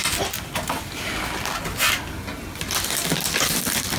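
Paper food wrappers rustling and crinkling as they are handled, a few short crackles and then a longer stretch of crinkling near the end.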